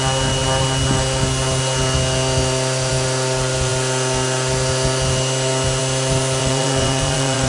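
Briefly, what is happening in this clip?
Electric random orbital sander running steadily with its round pad on a wooden panel edge: a steady motor hum over a rubbing sound of abrasive on wood.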